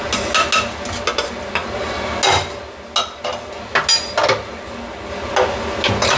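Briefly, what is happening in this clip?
Wooden spatula scraping freshly roasted sesame seeds out of a nonstick wok into a bowl: a steady scratchy rattle of seeds with many small clicks and taps.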